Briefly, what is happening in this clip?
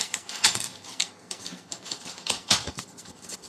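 Cardboard box being opened by hand: an irregular run of short scrapes, clicks and rustles as the flaps are pulled back and the packing inside is handled.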